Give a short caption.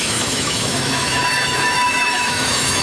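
Freight train of tank cars rolling steadily past at close range, its steel wheels squealing in several sustained high-pitched tones over the rumble of wheels on rail.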